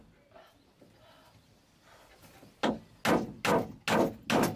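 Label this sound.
hammer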